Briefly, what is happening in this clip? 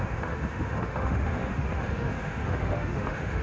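Steady road traffic noise with wind on the microphone, heard from an e-bike riding beside an interstate highway.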